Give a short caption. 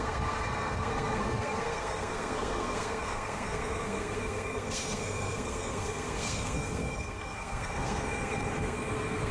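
Grain-handling machinery at a farm grain dryer running steadily as oats are loaded into a trailer: a loud, constant mechanical noise with a steady whine.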